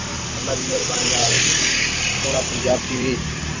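Voices talking in the background over the steady low hum of a running engine. A hiss rises and fades between about one and two and a half seconds in.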